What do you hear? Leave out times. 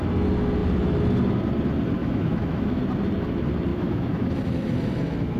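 Harsh noise drone: an ambient track distorted through a chain of guitar effects pedals and a looper, a dense, steady low rumble with faint held tones above it.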